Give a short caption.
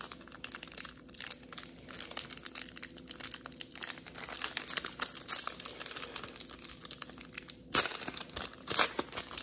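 The wrapper of a 2019 Panini Prizm football card pack crinkling as it is worked and torn open by hand.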